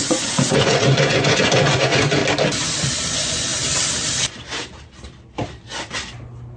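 Kitchen tap running into a steel sink while plastic plant pots are scrubbed with a brush and rinsed, with quick rhythmic scrubbing strokes about half a second in. The water cuts off a little past halfway, followed by a few brief rubs of a cloth towel drying a pot.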